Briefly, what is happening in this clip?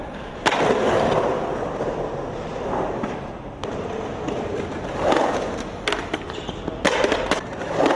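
Skateboard wheels rolling and carving through a concrete bowl, the rolling noise swelling and fading in surges. Sharp clacks and knocks of the board hitting the concrete come several times.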